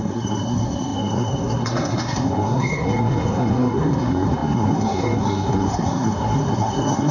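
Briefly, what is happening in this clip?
A long CAF Urbos low-floor tram rolls slowly past on a curve, its wheels on the rails making a steady rumble that grows louder as the cars go by close. Thin high tones run over it, and short high wheel squeals come several times.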